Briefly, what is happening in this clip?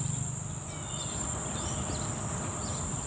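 A steady high-pitched insect drone runs throughout.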